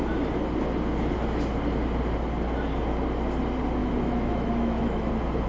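Steady running noise of a JR West electric train heard inside the driver's cab, with faint motor tones that shift slowly in pitch.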